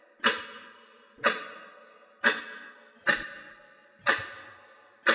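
Clock ticking steadily about once a second: six sharp clicks, each with a ringing tail that fades before the next tick.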